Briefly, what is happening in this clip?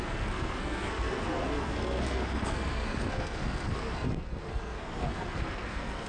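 A golden retriever and a whippet play-fighting: scuffling with irregular low grumbling play growls.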